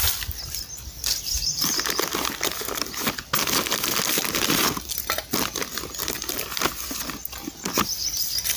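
Crinkling and rustling of a plastic nursery bag, with scraping of soil and small irregular clicks and knocks, as a rooted branch cutting is set into the bag and soil is pressed around it.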